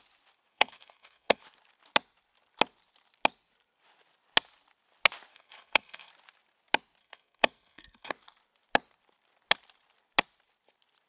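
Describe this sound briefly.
Wood being chopped.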